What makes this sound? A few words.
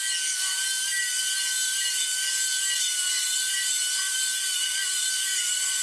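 air tool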